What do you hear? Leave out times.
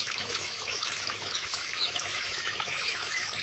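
Small garden water feature trickling and splashing steadily into a stone pool, a continuous patter of little splashes. It is heard through a Ring security camera's microphone.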